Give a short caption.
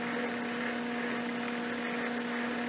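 Knee mill running with a steady electric hum while a 1 3/4-inch roughing end mill turns slowly, cutting dry into the bore.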